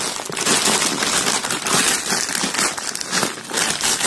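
Plastic courier mailer bag crinkling and crackling irregularly as hands handle it and pull its sealed end open.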